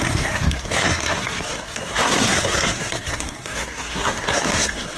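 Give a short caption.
Trash being rummaged through by hand: plastic bags crinkling, with cardboard and paper shifting and crunching, in a continuous irregular crackle.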